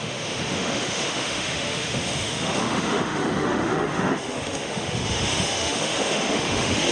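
Wind buffeting the microphone, with sea waves washing onto the shore. A steady rushing noise that shifts slightly a few times.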